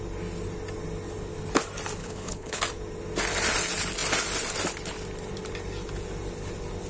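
Clear plastic bags rustling and crinkling as a time-attendance terminal and its bagged accessories are handled and lifted from their box, with sharp knocks from the hard plastic casing about one and a half and two and a half seconds in. A steady low hum sits underneath.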